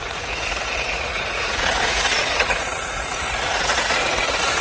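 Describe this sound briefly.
Battery-powered 4x4 RC drift car running on asphalt on drift tyres: its motor and the tyres on the road make a steady hiss that grows louder as it comes closer.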